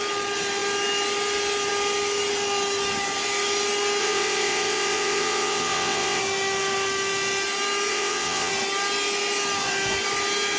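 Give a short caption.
Vacuum cleaner running steadily, its motor giving a constant whine over a rushing hiss.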